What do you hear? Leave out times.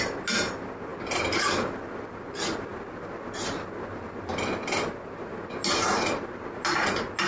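A metal ladle scraping and clinking against a metal kadai as Maggi noodles are stirred, in irregular strokes.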